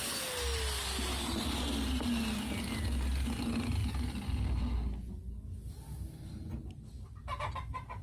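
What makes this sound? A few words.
angle grinder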